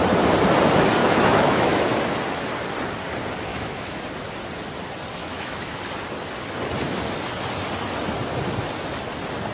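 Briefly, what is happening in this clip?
Ocean surf.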